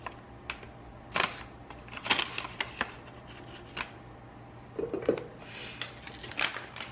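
Small ingredient packets being handled and emptied over a bowl: scattered light clicks and taps with a few short crinkly rustles.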